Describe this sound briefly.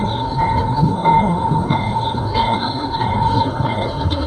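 Diesel locomotive and its train rumbling steadily as they move away along the line, with a steady high-pitched whine over the rumble.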